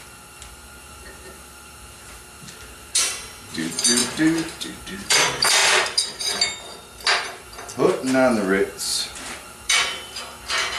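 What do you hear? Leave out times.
Steel bar and rod stock clanking and knocking against a steel worktable as it is handled, in irregular sharp metal impacts with some ringing.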